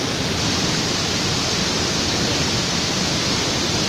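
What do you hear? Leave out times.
Waterfall rushing: loud, steady noise of falling water, unbroken throughout.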